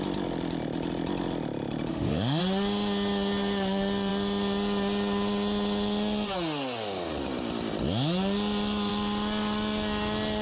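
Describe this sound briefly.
Husqvarna chainsaw mounted on a chainsaw mill, started after a few faint knocks.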